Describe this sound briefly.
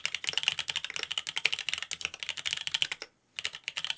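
Fast, continuous typing on a Mont Cervin custom mechanical keyboard with linear Cherry Wyse Black switches (Hyperglide Black bottom housings) on a carbon fiber plate.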